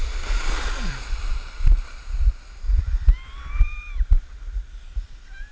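Low wind and handling rumble on a GoPro's microphone, with dull thumps about twice a second. About halfway through comes a distant high-pitched shout held for about a second, and a brief shorter one near the end.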